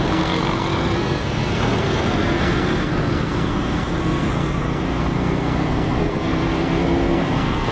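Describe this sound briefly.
Motorcycle engine running while riding along a road, mixed with steady wind and road noise on the microphone.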